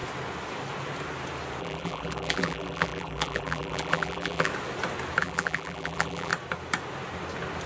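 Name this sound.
spoon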